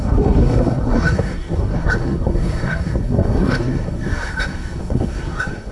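A flock of Canada geese honking repeatedly, roughly one or two short honks a second, in alarm at a dog coming near. A steady low rumble runs underneath.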